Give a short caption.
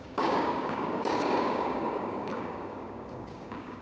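Tennis ball impacts in a tennis rally on an indoor hard court.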